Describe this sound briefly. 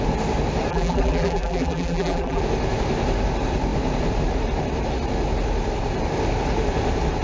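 Chicago CTA Orange Line rapid-transit train running at speed on its rails, heard from inside the car as a steady, low rumble.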